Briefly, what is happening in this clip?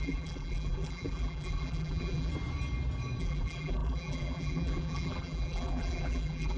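Train of empty hopper cars rolling along the rails, its low wheel rumble growing louder as the cars draw near and pass, with a steady high-pitched ringing tone above the rumble.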